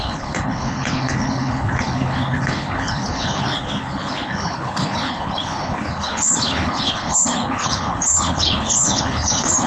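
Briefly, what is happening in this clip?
Sparrows chirping over and over, with many sharp taps scattered among the chirps.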